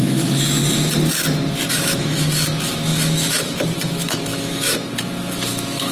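Bench chisel scraping and paring across butternut, a string of short scrapes and light clicks as it severs the end-grain fibres and lifts chips out of the dado.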